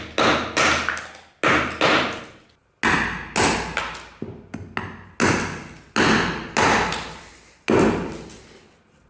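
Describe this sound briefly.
Forged mason's hammer striking a stone block on a wooden stump, chipping it down.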